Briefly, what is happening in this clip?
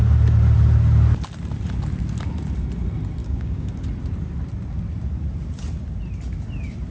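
A motor engine running steadily.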